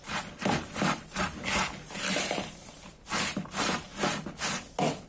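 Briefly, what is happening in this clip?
Finely chopped onion, egg and semolina being mixed by hand in a plastic bowl.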